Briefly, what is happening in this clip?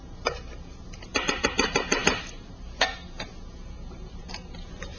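Light clicks and taps of a kitchen utensil against a bowl and mold while cream is spread over the first layer of a charlotte.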